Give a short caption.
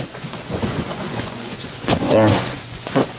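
Two short spoken words with quiet room tone and faint handling noise between them.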